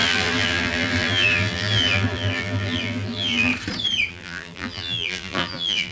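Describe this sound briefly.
Milk poured from a plastic bucket into a steel milk can.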